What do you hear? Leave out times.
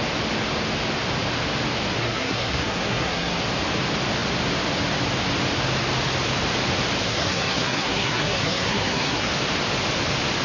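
A steady, even rushing hiss.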